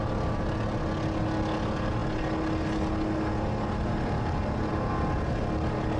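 Detroit Diesel 12V-71N two-stroke V12 with dual 6-inch straight stacks in a 1975 Peterbilt, working under load at freeway speed: a steady, loud drone, heard through the windshield of a car following it.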